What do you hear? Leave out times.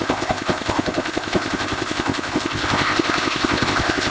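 Belt-driven circular sawmill: its engine runs steadily with a rapid chugging beat while the large circular saw blade rips mahogany into boards. The cutting noise swells several times as the wood is fed through the blade.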